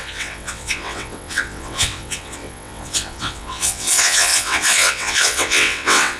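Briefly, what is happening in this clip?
Close-up eating of crab: biting and chewing through crab shell and meat in irregular sharp crunches and cracks.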